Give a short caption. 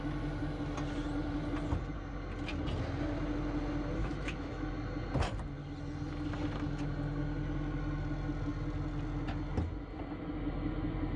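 Tow truck engine running steadily.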